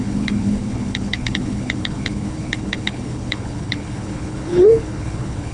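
Smartphone touchscreen keyboard clicks as a text message is typed: light, irregular taps, several a second, over a low steady hum. About four and a half seconds in, a short rising tone.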